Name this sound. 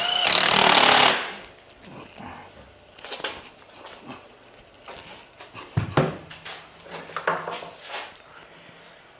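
impact driver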